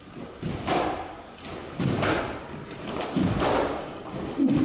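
Karate gi snapping sharply with each of four stepping reverse punches, about one every 1.3 seconds, each led in by a dull thud of the step on the wooden floor.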